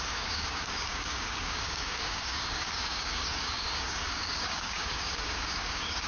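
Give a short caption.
Steady rain on a corrugated metal roof, with a stream of water pouring off the roof edge. Faint high chirps come through now and then.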